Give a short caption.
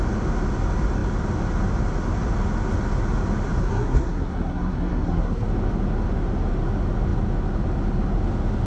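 Steady rumble of a car being driven on city roads: tyre and engine noise.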